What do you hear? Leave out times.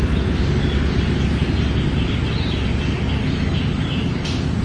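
Steady low outdoor rumble.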